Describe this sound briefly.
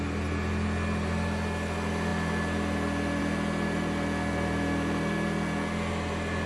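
1960 Hoover Convertible Model 31 upright vacuum cleaner running steadily while vacuuming: an even motor hum with a rush of air and a faint high whine over it.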